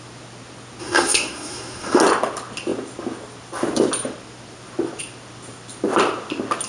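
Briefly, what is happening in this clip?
A miniature Australian Shepherd lunging and nipping at quickly moving hands, her prey-drive response to sudden movement.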